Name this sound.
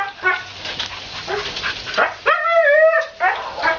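dog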